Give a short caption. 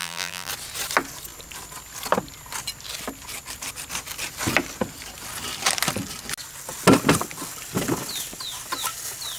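Cleavers cutting into whole pineapples and knocking on wooden chopping boards: irregular sharp knocks, several much louder than the rest.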